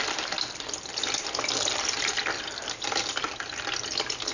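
Cool water poured steadily from a plastic pitcher, splashing onto a wet dyed cotton shirt in a plastic tub as the excess dye is rinsed out.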